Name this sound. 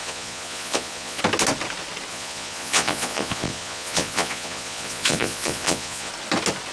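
rain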